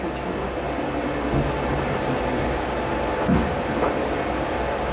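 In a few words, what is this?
room tone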